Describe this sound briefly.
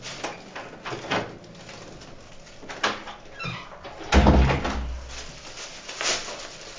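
Handling sounds in a small room: scattered light clicks.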